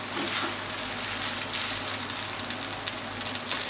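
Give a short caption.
Chicken rice sizzling in a frying pan as it is stir-fried, with a spatula scraping and tapping against the pan in frequent short strokes over a steady sizzle.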